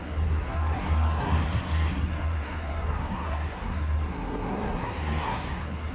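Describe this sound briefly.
Road traffic passing one vehicle after another, over a constant low rumble, swelling several times as vehicles go by.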